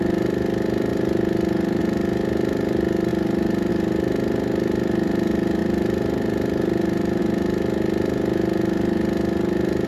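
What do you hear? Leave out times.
16mm film projector running: a steady motor hum with a fast, even clatter from the film mechanism underneath.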